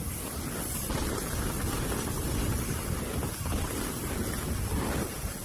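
Wind buffeting the microphone of a camera on a mountain bike riding down a dirt trail, over a steady rumble of tyres and a few knocks as the bike hits bumps.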